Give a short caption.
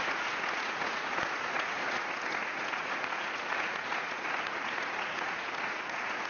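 Audience applauding.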